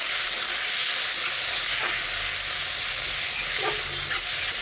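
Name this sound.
frying food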